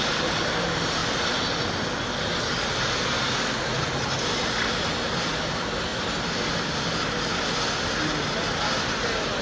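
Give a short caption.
Steady din of construction-site machinery and city traffic, an even rumble and hiss with no distinct event standing out.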